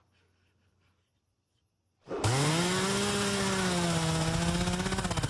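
A few faint clicks in near quiet, then about two seconds in a chainsaw bursts in loud, revs up quickly and holds at high speed with a slight wobble in pitch.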